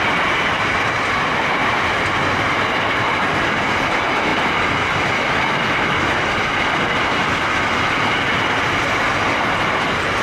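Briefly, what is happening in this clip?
Freight train of container-laden wagons rolling past.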